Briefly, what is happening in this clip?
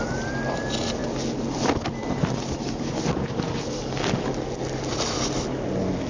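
Wind noise and rustling on a trooper's wireless microphone, with scattered clicks and knocks over a steady low hum.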